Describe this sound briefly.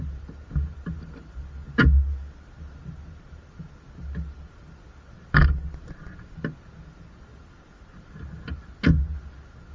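Hands and tools knocking on parts in a car's engine bay.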